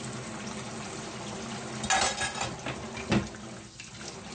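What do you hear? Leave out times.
Kitchen work.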